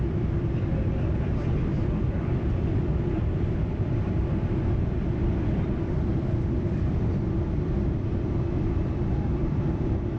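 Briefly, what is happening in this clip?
Steady cabin roar of a Boeing 787-9 on its landing approach, heard from a window seat beside the wing and its GE GEnx-1B engine, with a steady low hum running through it.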